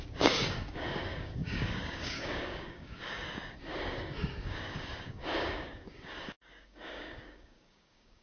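A person breathing hard from exertion while scrambling up a steep rocky ridge, a breath every half second to a second, over wind buffeting the microphone. About six and a half seconds in, the sound drops off abruptly and stays much quieter.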